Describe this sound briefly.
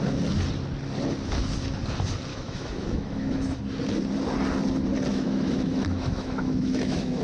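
Spinnaker cloth rustling and crackling as it is hauled in by hand and stuffed down a hatch, over wind buffeting the microphone.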